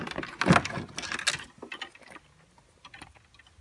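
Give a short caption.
Plastic milk crate knocking and rattling against a plastic kayak hull as it is seated in the rear well and its small clips are pushed into their holes.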